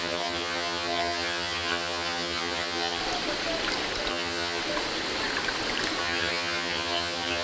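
Steady running and trickling water in a trout hatchery tank, where a hose is siphoning the fry out.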